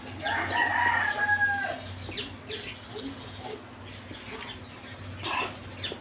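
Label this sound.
rooster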